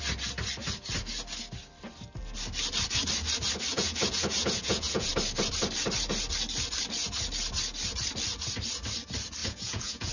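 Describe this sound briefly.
Sandpaper on a hand sanding pad rubbed in quick back-and-forth strokes over a chrome-plated aluminium car wheel rim, scuffing the chrome down to a rough surface.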